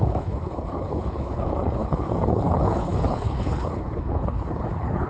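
A car driving: steady rumbling road and tyre noise, with many small crackles running through it.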